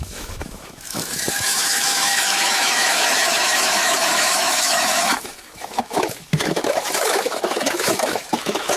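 Hand ice auger drilling through first lake ice about 20 cm thick. There is a steady grinding for about four seconds, then irregular scraping and crunching as the blades keep cutting in the slushy hole.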